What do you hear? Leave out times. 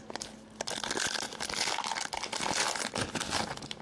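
Crinkling plastic packaging and trading cards handled by hand: scattered light clicks and taps.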